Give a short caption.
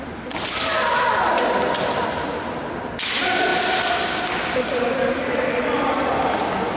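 Kendo fencers shouting kiai.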